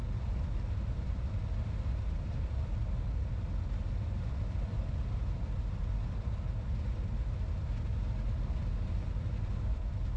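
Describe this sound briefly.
Steady low rumble inside the driver's cab of a class 187 electric locomotive running along the line: wheels on the rails and the locomotive's running noise, with no change in speed.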